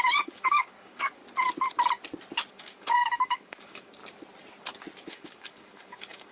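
A small animal's short, high-pitched squeaky calls, repeated a dozen or so times at uneven intervals.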